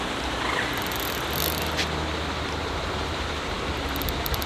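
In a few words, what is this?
wind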